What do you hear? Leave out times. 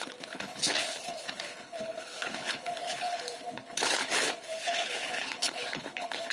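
Paper rustling and crinkling in several short, sharp rustles as drawing-book pages and sheets of paper are handled, over a faint steady hum.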